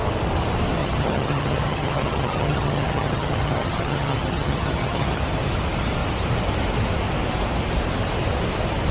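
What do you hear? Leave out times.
River water rushing over a low concrete check dam into the rocky channel below.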